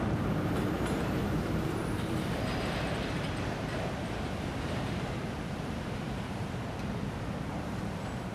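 Vintage BMT Standard subway train running away on elevated track: a steady rush of wheel and track noise that slowly grows fainter as it recedes around a curve, then fades out quickly near the end.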